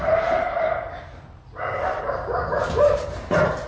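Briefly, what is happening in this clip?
Two-month-old Rottweiler puppies barking and whining over and over, impatient to be fed. A few sharp clinks of a steel spoon against stainless-steel bowls come through between the calls.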